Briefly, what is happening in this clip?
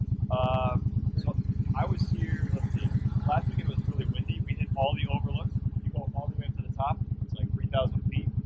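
Motorcycle engine idling with a steady, rapid low pulse.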